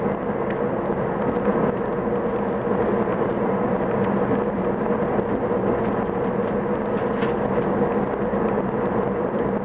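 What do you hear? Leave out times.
Running noise heard from inside a moving VIA Rail passenger train.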